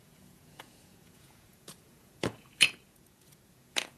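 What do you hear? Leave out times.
Irregular light metallic clicks and clinks as a motorcycle brake caliper, its new brake pads and a small retaining pin are handled and fitted together by hand.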